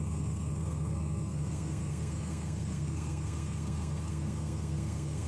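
GM LS V8 truck engine idling steadily on its first start with a freshly fitted aftermarket intake manifold and injectors.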